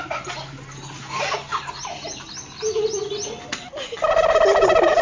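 Children and a young man laughing hard, in choppy bursts, with a long held high note near the end.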